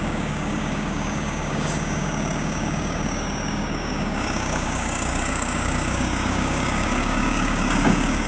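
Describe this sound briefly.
JCB 4CX backhoe loader's four-cylinder diesel engine idling steadily.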